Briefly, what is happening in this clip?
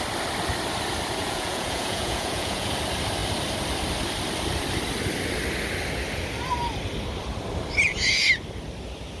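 Waterfall rushing over rocks: a loud, steady roar of falling water.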